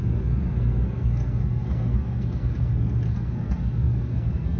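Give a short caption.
Steady low rumble inside the passenger cabin of a jet airliner on its descent: engine and airflow noise.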